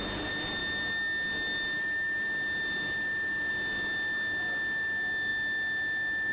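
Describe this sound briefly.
Billet induction heating furnace running: a steady high-pitched electrical whine from the induction coils, sliding very slightly lower in pitch, over a haze of plant machinery noise.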